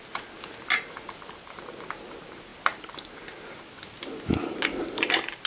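Sparse light clicks and taps as a screwdriver and fingers work small screws on a telescope mount's plastic base cover, with a soft handling rustle near the end.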